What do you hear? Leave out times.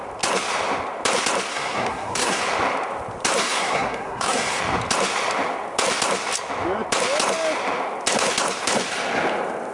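Rapid, irregular gunfire from several shooters firing at once with AR-15 rifles and handguns. The shots overlap and each trails off in a short echo.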